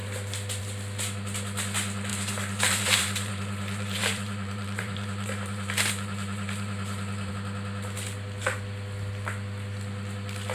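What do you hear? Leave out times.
A steady low hum with scattered soft clicks and rustles as a kitten bats the plastic balls around a ball-track cat toy and shifts on a plastic sheet.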